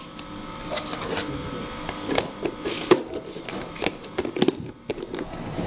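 Clicks and knocks of a clear plastic food container being handled, its lid pressed down and snapped shut on the box with a run of clicks near the end. A faint steady hum runs underneath.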